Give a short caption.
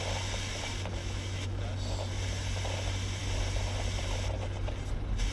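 Old van running on a road, heard from inside its passenger compartment: a steady low engine drone with road noise.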